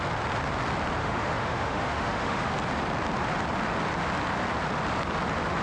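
Steady rush of wind and engine noise from a light single-engine plane in flight, picked up by a camera mounted outside on the airframe.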